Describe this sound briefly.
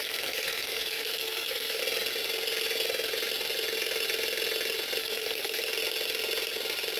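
LEGO Mindstorms NXT walking robot's motor and plastic gear train running steadily, a continuous geared whirring as the legs are driven. It starts just after the brick's button is pressed.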